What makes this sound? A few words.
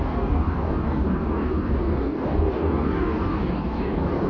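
jet engine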